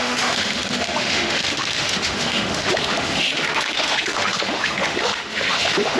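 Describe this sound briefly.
Koi and other carp splashing at the pond surface as they snatch thrown food: a busy, irregular patter of small splashes.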